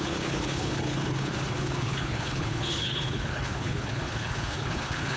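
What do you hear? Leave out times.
Road traffic: a motor vehicle engine running steadily.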